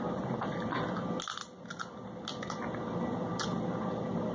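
Snow crab leg shell being cracked and picked apart by hand, a series of sharp cracks and snaps spread over the first few seconds.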